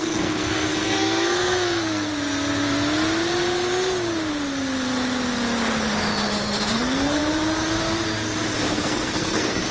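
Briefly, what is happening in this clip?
Brushless motors and 5-inch propellers of an FPV racing quadcopter whining, as picked up by the onboard camera.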